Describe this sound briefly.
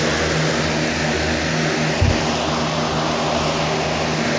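Box fan running with a steady hum.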